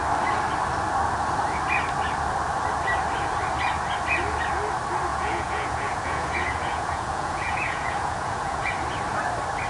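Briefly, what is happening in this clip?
A huge flock of snow geese calling: a continuous din of thousands of overlapping calls, with single higher-pitched yelps standing out throughout.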